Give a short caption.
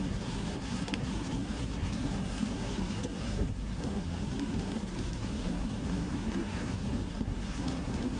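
Heavy rain beating on a car's windshield and body, mixed with the steady noise of the car driving on a wet highway. A steady low drone runs underneath throughout.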